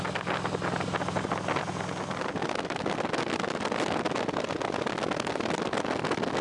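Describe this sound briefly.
Motorcycle riding at road speed: heavy wind rush over the on-bike microphone.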